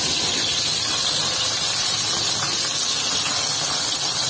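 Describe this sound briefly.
Small river fish (wader and uceng) deep-frying in hot oil in a wok: a steady sizzle of bubbling oil.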